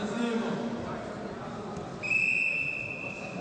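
Referee's whistle blown once in a long, steady, high blast, starting a little past halfway and lasting about a second and a half. Faint voices echo in the hall before it.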